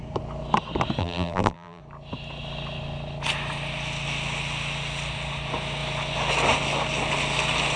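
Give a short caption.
Fire hose nozzle spraying water onto a burning car.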